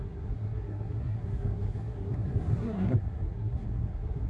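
Car driving slowly, a steady low rumble of engine and tyres. A brief falling voice-like sound about two and a half seconds in.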